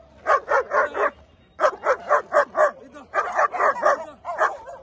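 Long-haired German Shepherd in a basket muzzle barking in quick runs of four to six barks, three runs with short pauses between them.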